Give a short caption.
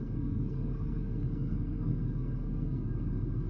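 A truck's diesel engine running steadily at low speed while the truck moves slowly, a constant low rumble with no change in pitch.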